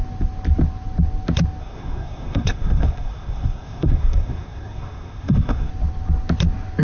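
Irregular clicks of computer keys and mouse buttons, a few sharp, separate clicks with a quieter gap in the middle, as text is selected, cut and pasted. A faint steady hum runs underneath.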